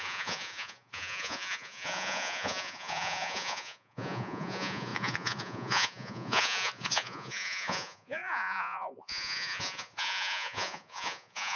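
Cordless drill boring through a metal grill support, enlarging eighth-inch pilot holes with a 5/16-inch bit. It runs in several bursts with short breaks between them.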